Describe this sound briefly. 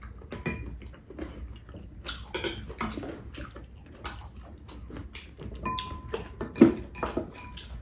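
Chopsticks and spoons tapping and clinking against ceramic bowls during a meal, with chewing in between: an irregular scatter of short clicks and taps, a few of them ringing briefly.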